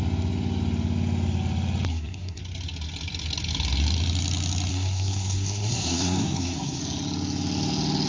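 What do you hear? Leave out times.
Pickup truck engines revving hard in a mud bog, the pitch climbing and falling again several times as the trucks power through deep mud.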